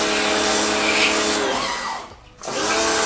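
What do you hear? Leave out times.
Kawasaki HPW3 electric pressure washer running and spraying, its motor humming under load over the hiss of the jet, in two runs with a brief stop between as the motor cuts out. The freshly replaced pump is delivering a good spray again on this test.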